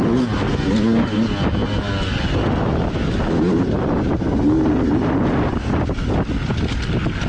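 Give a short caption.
Dirt bike engine on a trail ride, its pitch rising and falling over and over as the throttle is worked, with wind buffeting the microphone and scattered knocks from the rough ground.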